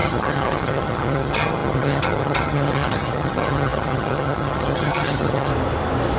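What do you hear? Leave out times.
Small metal baking pans clinking and knocking as steel tongs lift them and set them on the racks of a barrel oven: a scattering of sharp clanks.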